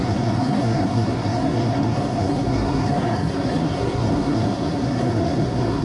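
Navy helicopter running steadily, a continuous engine and rotor drone with a few held tones.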